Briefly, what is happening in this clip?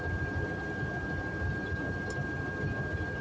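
Hoover front-loading washing machine running with its drum full of suds: a low, uneven rumble of the drum and water under a thin, steady high whine. The heavy foam is the sign of over-sudsing, which sets off the machine's suds lock.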